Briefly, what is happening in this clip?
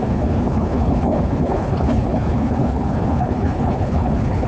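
A steam-hauled passenger train running.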